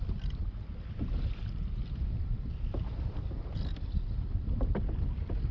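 Strong wind buffeting the microphone over sea noise on a small sailing raft in a squall, with a few short knocks from handling the gillnet.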